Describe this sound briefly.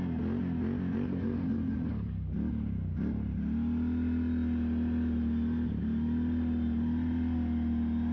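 Can-Am Outlander ATV engine running at high, mostly steady revs while its wheels spin and slide on bare lake ice, the revs wavering up and down a few times.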